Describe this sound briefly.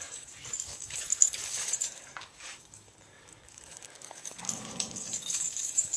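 Two terriers vocalizing as they play over a toy.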